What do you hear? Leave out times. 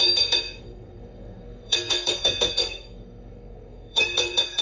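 A kitchen utensil clinking against a glass mixing bowl in four quick bursts of taps, each tap ringing briefly in the glass.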